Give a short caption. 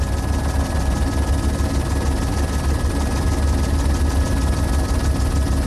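Helicopter running.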